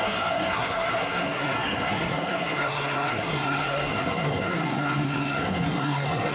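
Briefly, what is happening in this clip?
Several racing trucks' turbo-diesel engines running hard as the pack passes, their pitch rising and falling with throttle and gear changes.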